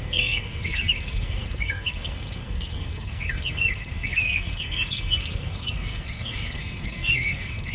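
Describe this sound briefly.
Outdoor nature ambience: an insect calling in steady, even pulses, with many small birds chirping in short falling notes over a low steady rumble.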